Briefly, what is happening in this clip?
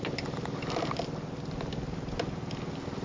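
A small engine puttering steadily.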